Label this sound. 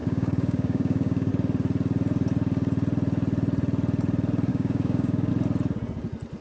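motorcycle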